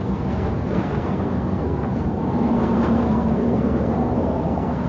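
Steady low rumble of distant engines, from road traffic and airshow aircraft, with a humming tone that swells about two seconds in and fades about a second and a half later.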